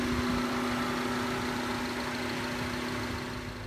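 2015 MINI Cooper S Countryman's 1.6-litre turbocharged inline four-cylinder engine idling steadily with an even hum.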